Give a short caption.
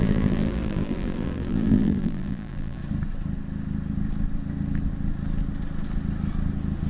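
Chrysler 2.4-litre four-cylinder with its muffler cut off, running straight-piped: it pulls through the gears, revs climbing and dropping at two gear changes.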